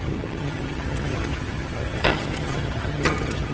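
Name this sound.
ambient noise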